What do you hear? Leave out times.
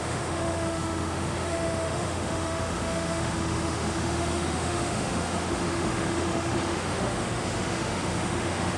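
Diesel engines of tractors and earthmoving machines running together, a steady rumble with a held hum.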